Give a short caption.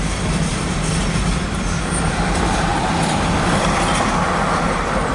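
Freight train's tank cars and covered hopper cars rolling past: a steady rumble of steel wheels on the rails with a clickety-clack over the rail joints.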